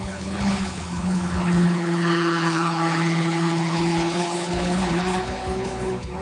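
Hatchback's engine held at high revs as it climbs through a hairpin bend; the note stays high with small shifts in pitch and drops about four and a half seconds in.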